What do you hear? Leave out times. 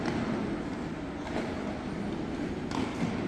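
Roller-skating rink din: skate wheels rolling on the rink floor under a steady noise, with scattered sharp knocks and thuds.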